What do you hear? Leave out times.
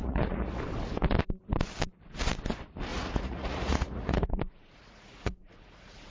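A man speaking loudly through a handheld microphone and loudspeaker, his words coming with harsh pops.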